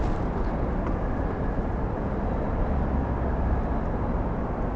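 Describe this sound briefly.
Gusty wind blowing across the microphone, a steady low rumble with no distinct events.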